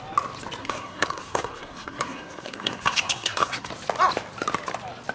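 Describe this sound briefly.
Sharp pops of pickleball paddles striking a hard plastic ball, many of them at irregular times, from this and neighbouring courts.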